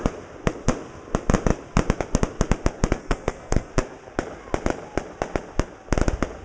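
Fireworks going off in quick succession: an irregular string of sharp bangs, several a second.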